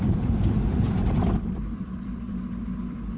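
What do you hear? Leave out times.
Safari truck's engine running while it drives over a rough bush track, heard from inside the cab, with many small knocks and rattles.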